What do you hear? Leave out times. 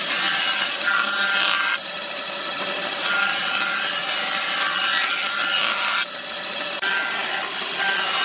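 Jointer cutter head on a combination woodworking machine planing a wooden beam as it is fed across the bed: a steady, loud machine whir with the rasp of the knives cutting wood.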